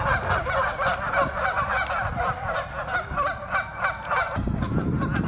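A flock of Canada geese honking, many calls overlapping without pause, over a low steady rumble.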